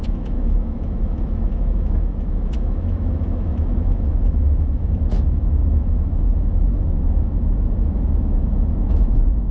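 Car driving, heard from inside the cabin through a dashboard camera: a steady low rumble of engine and road noise, with a few faint clicks.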